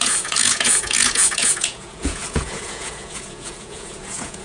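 Quick squirts from a trigger spray bottle of cleaner, about seven in the first two seconds. Then two low knocks as the bottle is set down on the counter, and faint wiping of a paper towel over the sink top to clear old plumber's putty.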